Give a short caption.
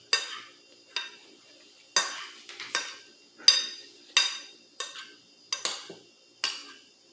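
Metal spoon scraping and clinking against a glass plate as food is scooped.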